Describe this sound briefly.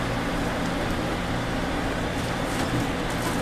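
Steady low background hum and rumble, with a few faint light clicks.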